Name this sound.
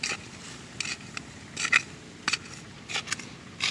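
trowel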